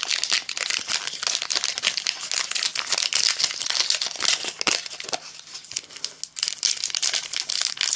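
Foil wrapper of a Pokémon trading card booster pack crinkling and crackling under the fingers as it is worked at and torn open across the top.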